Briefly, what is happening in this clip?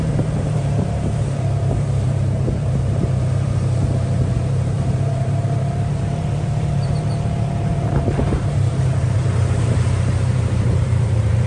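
Engine of an open side-by-side off-road buggy running steadily at cruising speed, a constant low drone mixed with road and wind noise.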